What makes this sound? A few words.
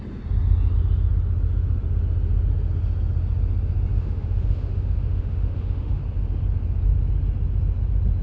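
boat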